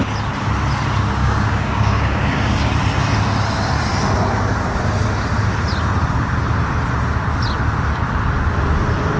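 Steady, loud low rumble of a car's engine and exhaust moving at low speed, with road noise.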